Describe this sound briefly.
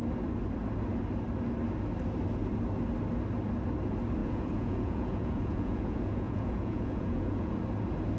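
Steady tyre and engine drone heard from inside a car cruising at motorway speed: an even low rumble with a constant hum.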